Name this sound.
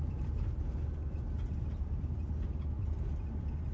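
car interior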